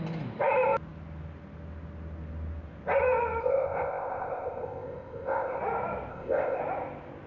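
A dog barking and whining in four calls: a short one, then a long drawn-out one of a second and a half or more, then two shorter ones close together.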